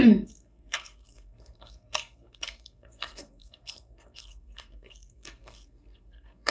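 Close-miked chewing of rice and crispy fried tilapia: wet crunches and mouth clicks, roughly two a second. It opens with a short loud mouth sound that falls in pitch, and there is a louder pair of crunches near the end.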